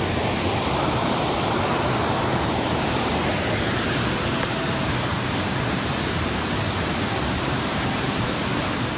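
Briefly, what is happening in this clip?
Steady rush of river water over a weir and shallow stony rapids.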